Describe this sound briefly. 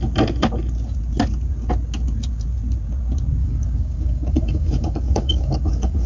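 Hand screwdriver driving a screw into a flat-pack cubby panel: irregular sharp clicks and ticks of the tool and screw, over a low steady hum.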